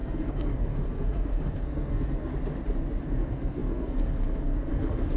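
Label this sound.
vehicle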